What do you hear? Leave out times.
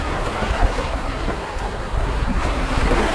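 Small waves washing against a lakeshore in a continuous, gently surging wash, with wind rumbling on the microphone.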